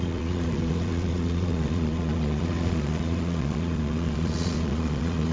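A sailboat's inboard diesel engine running steadily under way: an even, unchanging low drone. A brief hiss comes about four seconds in.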